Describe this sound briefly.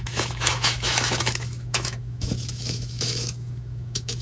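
Costume jewelry being handled and sorted.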